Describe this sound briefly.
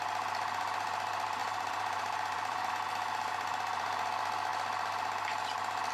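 Film projector running: a steady, rapid mechanical clatter with a low hum under it.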